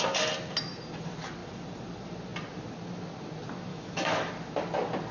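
Metal parts of a fire-truck step being handled on a workbench as its metal kick panel is taken off: short metallic clanks and clinks, a cluster with a brief ring in the first second and another about four seconds in.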